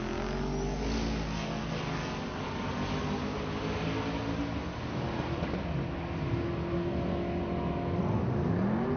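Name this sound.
race car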